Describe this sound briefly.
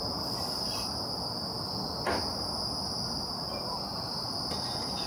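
Crickets chirping steadily in one high, even band. A few sharp clicks cut through.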